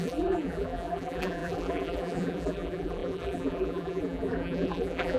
A pause in the Montesquieu auditoire, students are joking everywhere.
Belgium, 11 March 2016